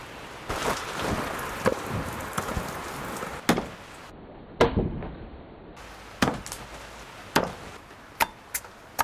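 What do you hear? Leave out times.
Quick succession of wood-fire cooking sounds.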